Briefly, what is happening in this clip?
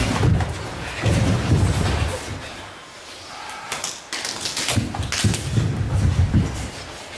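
A group of karateka performing kata Saifa in unison: bare feet stepping and stamping on a wooden floor.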